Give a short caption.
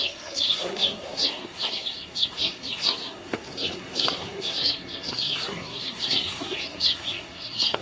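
Hand milking.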